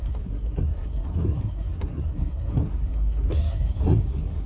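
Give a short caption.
A string of CN diesel locomotives rumbling past close by.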